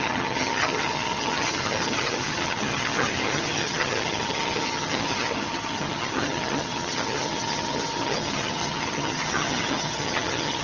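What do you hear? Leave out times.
Steady running noise of an automatic double-loop wire binding machine and factory equipment: dense mechanical clatter with a steady whine.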